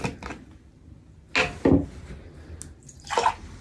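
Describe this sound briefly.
Paper towel rustling and crinkling as it is handled around a plastic drink bottle, with a few soft thuds of the bottle on the tabletop. The sounds are faint and come in short, scattered bursts.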